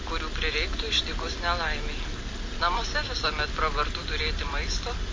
Utena, Lithuania, civil safety sirens
checking alarm system of civil safety. omni mics and fm radio
17 October 2018, ~12:00